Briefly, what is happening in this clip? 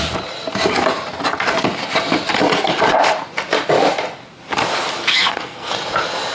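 Cellophane-wrapped cardboard mini boxes of trading cards being handled and set on a table: irregular rustles, taps and scrapes of cardboard and plastic wrap.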